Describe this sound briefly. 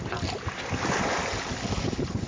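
Wind buffeting the microphone and waves washing against the hull of a sailboat under way.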